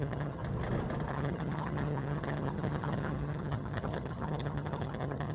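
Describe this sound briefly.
Car driving over a rough unpaved cinder track, heard from inside the cabin: steady tyre and road noise with a constant run of small knocks and rattles from the bumpy surface.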